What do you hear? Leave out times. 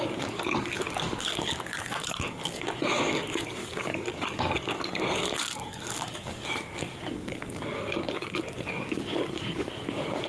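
Close-miked chewing and biting of McDonald's food (chicken sandwich, fries, apple slices), with crunches and many small sharp mouth clicks throughout.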